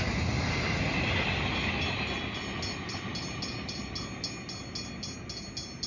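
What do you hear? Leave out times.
Freight train of grain hopper wagons rolling past close by, a loud steady rumble with a high ring over it, fading as the train draws away.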